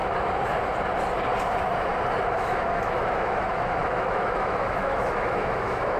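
Taipei Metro train running between stations, heard from inside the carriage as a steady, even running noise.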